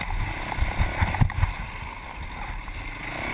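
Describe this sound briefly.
Yamaha WR450F's 450 cc four-stroke single-cylinder engine running under load, picked up by a bike-mounted camera, its pitch rising and falling repeatedly as the throttle is worked, with many short knocks over it.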